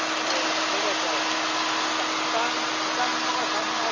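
ARN460 combine harvester's diesel engine running steadily as the machine drives along the road, a constant mechanical noise with a steady low hum.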